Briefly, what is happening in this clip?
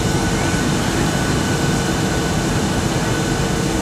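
Steady cabin noise of a Boeing 737-800 on approach, heard from a window seat over the wing: the CFM56 engines and airflow make an even roar with a few steady whining tones.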